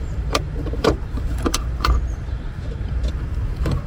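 A metal hook latch being unhooked on a small wooden plank door: four sharp clicks and knocks in the first two seconds, then a fainter one near the end.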